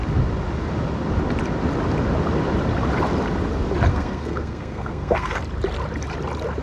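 Plastic sit-on-top kayak being pushed off and paddled, with water sloshing against the hull and wind buffeting the microphone. A knock sounds right at the start.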